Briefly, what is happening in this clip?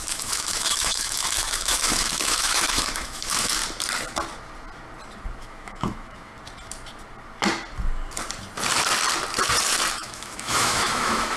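Gold foil wrappers of 2016-17 Panini Black Gold soccer card packs being torn open and crinkled in several bursts, with a couple of light knocks as cards and packs are set on the table.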